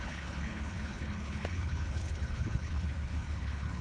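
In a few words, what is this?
truck engine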